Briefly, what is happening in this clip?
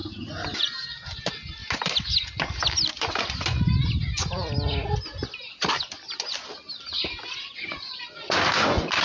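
Chickens clucking and chicks peeping.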